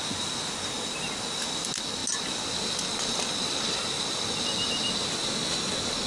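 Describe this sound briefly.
Insects trilling steadily in one high unbroken tone over a steady low hiss.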